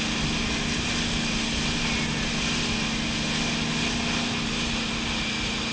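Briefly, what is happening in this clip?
Wakeboard boat's engine running at a steady speed: a constant drone over the rush of the churning wake.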